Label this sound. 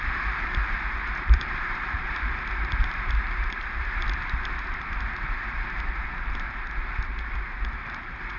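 skis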